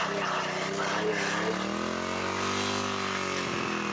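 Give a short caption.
Engine-driven water pump running steadily.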